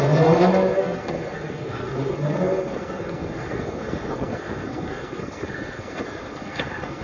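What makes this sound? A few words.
car engine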